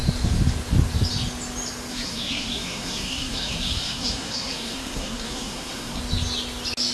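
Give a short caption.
Small birds chirping and singing in the background: many short, quick notes, often falling in pitch, keep coming throughout.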